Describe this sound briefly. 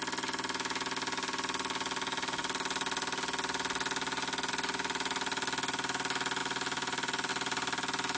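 Retrol SE-02 horizontal model steam engine running steadily under steam with a fast, even beat. It drives a belt-driven OKMO P71 mini water pump.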